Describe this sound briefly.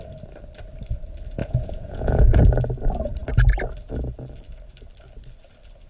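Water gurgling and bubbling close to the microphone.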